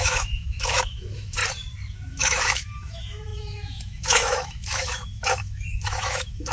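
Cow being milked by hand into a plastic bucket: short hissing squirts of milk into the pail, about nine of them, roughly one every half second to a second, with a pause of over a second a little before the middle.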